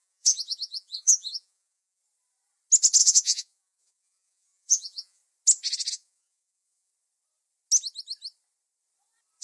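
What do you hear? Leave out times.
Cinereous tit (gelatik batu) singing.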